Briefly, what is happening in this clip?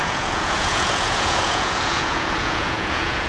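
Airbus A330 jet engines during the landing rollout just after touchdown.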